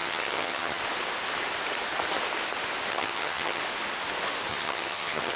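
A small mountain stream rushing steadily down the slope, with soft, scattered footsteps on a dirt trail.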